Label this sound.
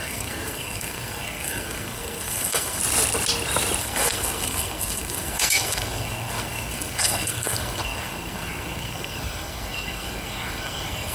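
insect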